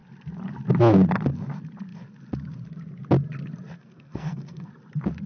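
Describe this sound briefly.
Underwater sound heard through a camera held in the sea: a steady low rumble of moving water with scattered clicks and knocks.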